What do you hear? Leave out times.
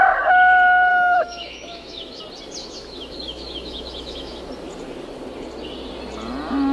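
Farmyard ambience: small birds chirping over and over.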